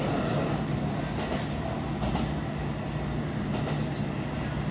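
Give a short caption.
Diesel railcar running along the JR Takayama Main Line, heard from inside the car near the front: a steady engine hum and running noise, with wheels clicking over the rail joints now and then.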